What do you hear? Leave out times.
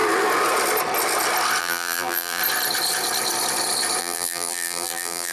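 Bridgeport milling machine running with a 29/64 in twist drill cutting into round metal bar: a steady grinding, rasping cutting noise over the spindle's hum of several steady tones. This is the tap-drill hole for a 1/2-20 thread.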